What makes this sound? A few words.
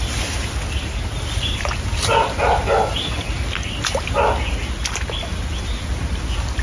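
animal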